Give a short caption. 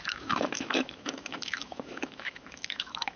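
Chewing chewy candy right at the microphones, with irregular sticky mouth clicks and crunching.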